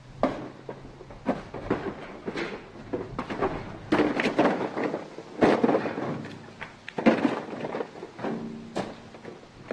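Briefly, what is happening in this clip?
Hollow plastic stadium seats clattering and knocking as they are tossed one after another onto a pile, in loud, irregular bursts.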